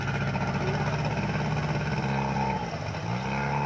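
Outboard motor of an inflatable rescue boat running on a flooded river, its pitch dipping about three seconds in and then rising back as the throttle changes.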